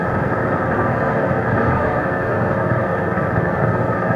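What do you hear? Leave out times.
BMW F 900 R's parallel-twin engine running faintly and steadily at low revs while the bike rolls at low speed.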